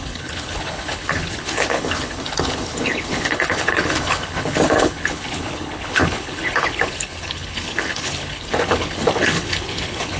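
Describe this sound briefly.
Muscovy ducklings feeding from a bowl of chopped wet greens: irregular wet nibbling and dabbling with their bills, and scattered sharp clicks of bills striking the bowl.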